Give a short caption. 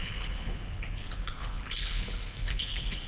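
Fingers peeling sauce-coated boiled prawns.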